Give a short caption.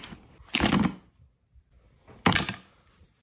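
Scattered knocks and taps.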